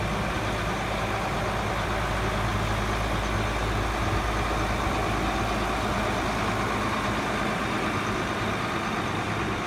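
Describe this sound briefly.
Truck engine idling steadily.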